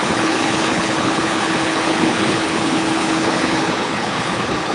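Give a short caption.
Steady hiss of cleaning equipment working a hose over a railway coach floor.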